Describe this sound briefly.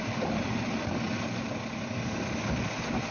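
Mack LEU garbage truck's diesel engine running steadily while its Curotto Can automated arm lifts and empties a cart.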